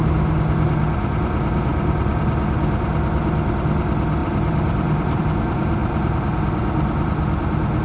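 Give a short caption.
Diesel engine of a 1995 International dump truck idling steadily while the dump bed is raised and tilted.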